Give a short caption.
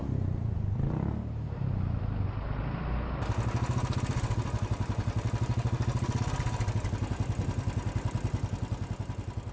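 Motorcycle engine running and accelerating amid street traffic, swelling and easing as it goes.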